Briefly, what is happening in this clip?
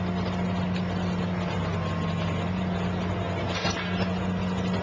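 Excavator diesel engine running steadily under hydraulic load while the pile cutter's cylinders squeeze a concrete pile.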